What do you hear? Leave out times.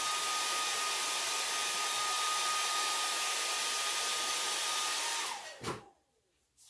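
Handheld hair dryer running: a steady rush of air with a steady whine.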